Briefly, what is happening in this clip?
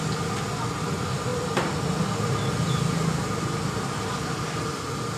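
Gas wok burner running steadily under a wok of heating oil.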